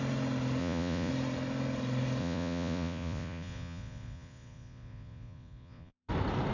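Allis-Chalmers 7060 tractor's diesel engine running steadily at full load pulling the sled, then throttled back about three seconds in, its sound dying away with a high whine falling in pitch. After a short dead silence near six seconds, a loud, even rumbling noise starts.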